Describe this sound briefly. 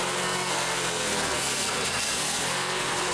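Riding lawn mower's small engine running after a cold start.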